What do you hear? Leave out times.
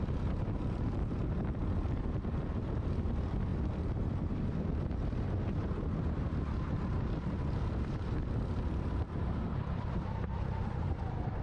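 Rental go-kart running at racing speed, heard from on board, with a steady loud rumble and a whine that drops and climbs again a couple of times as the kart slows and speeds up.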